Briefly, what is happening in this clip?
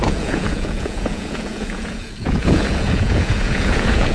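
Giant Trance mountain bike riding down a dirt trail: tyres rolling over dirt and leaf litter, with frequent sharp knocks and rattles from the bike over bumps, and wind rushing across the camera microphone.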